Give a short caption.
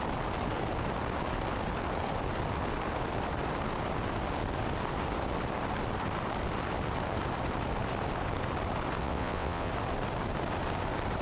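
Steady rush of wind and running noise from a passenger train travelling at speed, heard at an open window.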